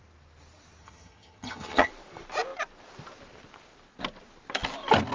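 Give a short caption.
Nylon camping gear being handled: a few light clicks.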